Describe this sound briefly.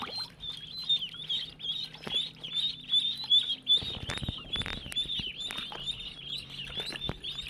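A large flock of domestic ducklings peeping nonstop, many short high calls overlapping into a dense chorus.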